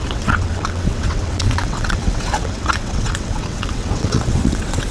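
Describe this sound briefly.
A Pembroke Welsh corgi chewing and crunching food off the floor: irregular small crunches and clicks of its teeth, over a steady low hum.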